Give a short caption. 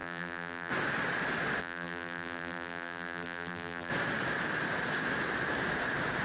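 Steady rushing roar of a tall forest waterfall and the water running below it, with a steady high-pitched whine running through it.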